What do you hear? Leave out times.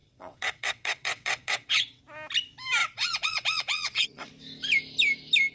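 Javan myna (jalak kebo) singing.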